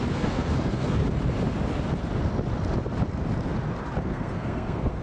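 Wind buffeting the camera microphone: a steady, rushing noise, heaviest in the low end.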